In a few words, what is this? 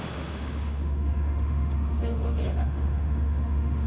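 airplane cabin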